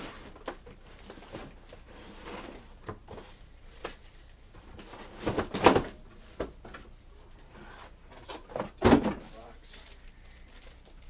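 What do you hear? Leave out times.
Crinkling and tearing of packaging being handled.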